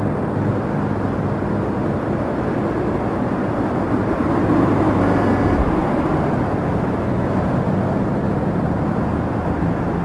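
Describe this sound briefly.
Steady city traffic noise from cars on a busy multi-lane street, with a couple of brief higher tones standing out.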